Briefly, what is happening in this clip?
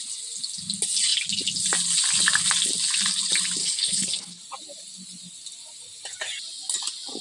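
Raw potato chunks going into hot oil in a metal kadai.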